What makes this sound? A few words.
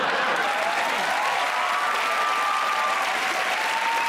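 audience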